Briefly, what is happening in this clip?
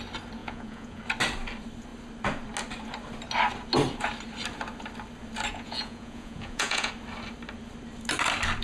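Desoldered electrolytic capacitors being wiggled and pulled out of a TV power-supply board by hand: scattered small clicks, taps and clinks, with a few sharper knocks.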